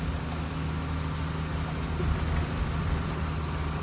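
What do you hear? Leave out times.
Mercedes-Benz 1620 truck's diesel engine running while driving on a dirt road, heard from inside the cab.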